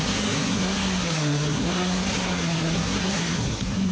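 Modified off-road pickup truck's engine revving hard while it ploughs through deep mud, its pitch rising and falling. A few sharp knocks are heard over it.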